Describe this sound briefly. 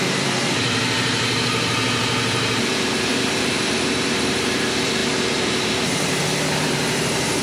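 Stationary gas engine of a biogas combined heat and power unit (BHKW) running steadily, a loud constant drone with a low hum, heard inside its engine room.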